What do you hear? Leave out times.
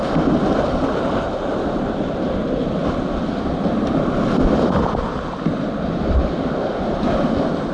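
Whitewater rapids rushing steadily around a kayak running the river, heard close up.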